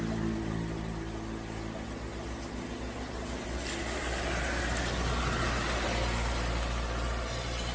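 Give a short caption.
A motor vehicle's engine running nearby: a steady low rumble that grows.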